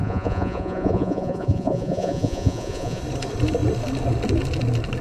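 Underwater sound over a coral reef: a steady low rumble and crackle, with scattered sharp clicks and short wavering tones.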